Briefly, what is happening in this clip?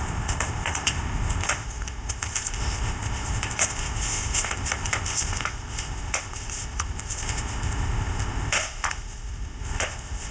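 Plastic lower mounting bracket being fitted into the holes of a new radiator: irregular sharp plastic clicks and knocks, with two louder knocks late on.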